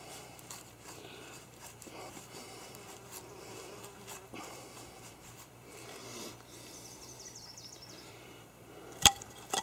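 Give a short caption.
Terava Skrama heavy knife shaving curls from a wooden stick, a faint scraping of blade on wood with small ticks.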